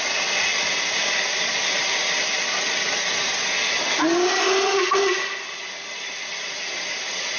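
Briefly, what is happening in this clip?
LMS Jubilee steam locomotive 45596 Bahamas, a three-cylinder 4-6-0, hissing loudly with escaping steam.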